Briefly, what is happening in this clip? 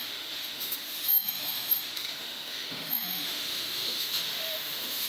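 Industrial metalworking machine with an automatic job-feeding mechanism running: a loud, steady mechanical din with irregular sharp clicks.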